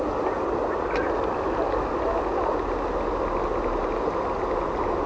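Steady rush of a shallow river flowing over a riffle, with one faint click about a second in.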